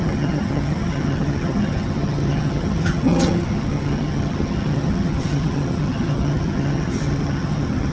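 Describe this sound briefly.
Commuter train heard from inside a Bombardier bi-level coach while running on the rails: a steady low rumble of wheels and track.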